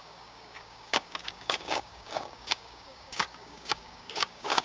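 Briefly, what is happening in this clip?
Hoes chopping into stony soil.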